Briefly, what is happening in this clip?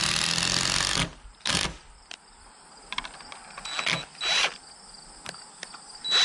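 DeWalt cordless impact driver driving a long screw through a wooden brace strip into a timber post.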